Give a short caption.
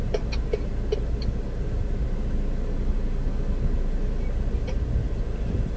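Steady low rumble inside a stationary car's cabin, from the idling engine and the ventilation fan, with a few faint scattered ticks.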